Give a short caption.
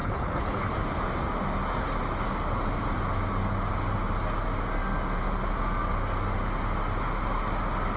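Loud, steady rumbling street noise beneath Chicago's steel elevated 'L' tracks, with traffic and trains running.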